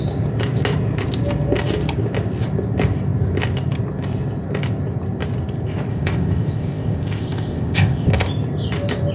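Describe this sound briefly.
Raw, uncooked long-grain basmati rice being chewed close to the mouth: a dense, irregular run of small sharp crunches as the dry grains crack between the teeth.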